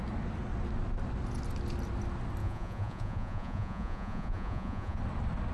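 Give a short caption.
Outdoor low rumble: wind buffeting the microphone through its furry windscreen, with road traffic in the distance, rising and falling unevenly.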